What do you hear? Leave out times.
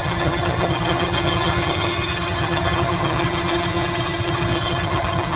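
An engine running steadily at an even speed, a low pulsing rumble with a steady hum above it.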